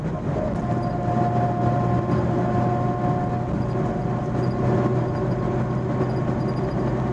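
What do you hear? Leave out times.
MAN 16.370 HOCL coach on the move, heard from inside the passenger cabin: a steady diesel engine and road noise with a whine that climbs slowly in pitch as the coach picks up speed.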